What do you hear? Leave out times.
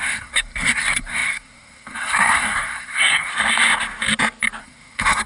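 Irregular bursts of scraping and rubbing.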